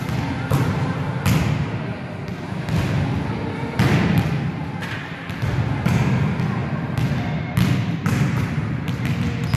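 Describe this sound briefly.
Volleyballs being struck and bouncing on a sports hall floor.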